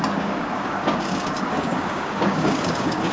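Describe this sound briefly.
Passenger coaches rolling slowly past on the railway: a steady rumble of wheels on track.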